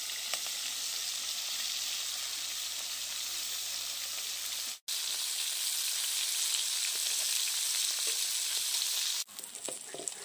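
Small tangra catfish sizzling as they fry in oil in a kadhai, turned with a flat metal spatula. The sizzle cuts off abruptly twice, a little over halfway and again later. After the second break it is quieter, with scattered clicks.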